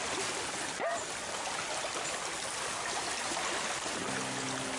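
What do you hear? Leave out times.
Steady rushing of a fast-flowing river.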